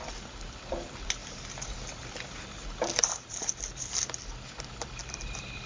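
Small metal clicks and clinks of a ball chain being handled and hooked onto a planner's metal binder rings, with light paper rustling, and a short cluster of rattling about two and a half seconds in.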